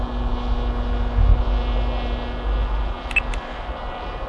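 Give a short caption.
Brushless electric motor and 12x6 propeller of a Zeta FX79 Buffalo flying wing droning steadily as it flies high overhead, over a low rumble.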